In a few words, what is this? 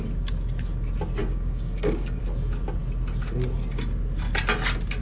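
brazing torch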